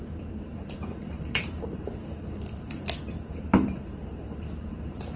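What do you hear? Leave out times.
King crab leg shells cracking and snapping as they are broken apart by hand.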